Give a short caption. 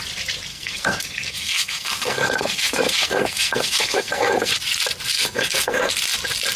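Stone roller knocking and grinding on a flat stone grinding slab (sil-batta), crushing green chillies, garlic and ginger.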